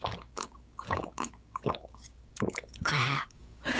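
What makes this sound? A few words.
chewing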